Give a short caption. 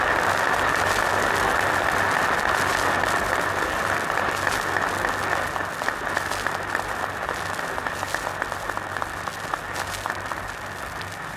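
Audience applauding on an old archival recording, with a dull, muffled sound and a steady low hum underneath.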